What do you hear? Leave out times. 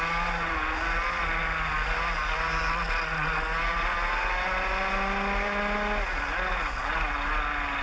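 A 125cc two-stroke racing kart engine heard onboard at racing speed, its revs climbing and dropping again and again as it goes through the corners, with other karts running close by.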